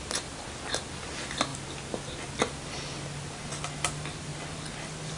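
Close-miked chewing of butter chicken and rice with the mouth closed: soft wet mouth clicks and smacks at irregular intervals, about ten in all, over a faint low hum.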